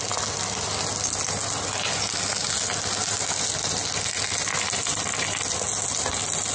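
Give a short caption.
Egg frying in hot oil in a nonstick pan: a steady sizzle.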